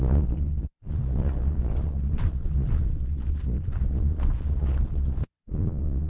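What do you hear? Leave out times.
Wind buffeting the microphone with a steady low rumble, over footsteps on a moorland path, broken by two short gaps where the footage is cut.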